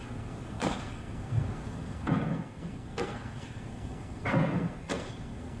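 Baseballs smacking into a fielder's glove during a pitching-machine catching drill: about five sharp knocks spaced roughly a second apart.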